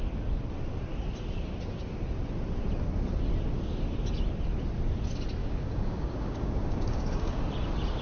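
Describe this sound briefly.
Steady low wind rumble with scattered bird chirps and calls.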